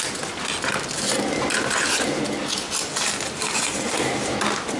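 Paper insert from a Kinder Surprise toy capsule being unfolded and handled: faint rustling with scattered small clicks.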